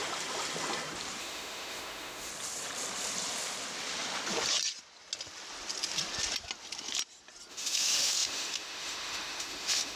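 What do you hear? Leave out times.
Small waves washing on the beach.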